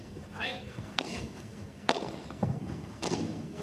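Padel ball being hit back and forth in a rally: sharp pops of solid rackets striking the ball and the ball meeting the court's glass walls, four hits spaced roughly a second apart.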